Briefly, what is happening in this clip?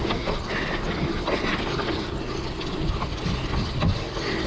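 Mountain bike ridden along a dirt trail: a steady rumble of tyres and wind on the microphone, with the bike's rattles and knocks over bumps.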